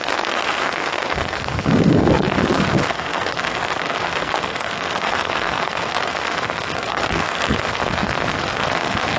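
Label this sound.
rain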